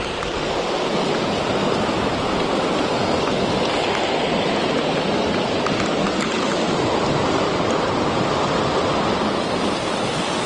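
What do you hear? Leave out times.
Shallow mountain trout creek rushing over rocks and riffles: a steady, even rush of water.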